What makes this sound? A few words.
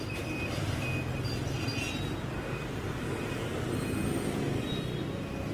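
traffic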